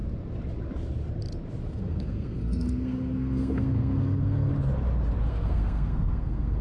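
Low rumble with an engine humming at a steady pitch, clearest about two and a half to four and a half seconds in, and a few light clicks near the start.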